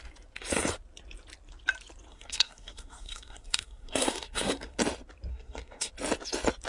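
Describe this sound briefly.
Close-miked crunchy bites and chewing of a crispy sesame-crusted fried bread, in irregular crackling clusters with short pauses between them.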